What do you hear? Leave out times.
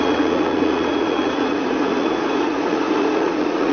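Miyako electric stand mixer running steadily, its beaters churning a thick rice-flour and fermented-cassava batter in the bowl: a steady motor hum over a churning whirr.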